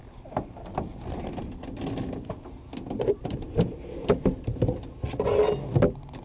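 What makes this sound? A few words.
boat gear handling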